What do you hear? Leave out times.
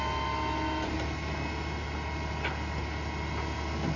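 Mack rear-loader garbage truck's diesel engine running as the truck rolls and stops.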